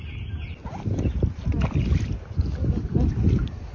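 Irregular low rumbling shoreline noise from wind and shallow water, with no steady tone.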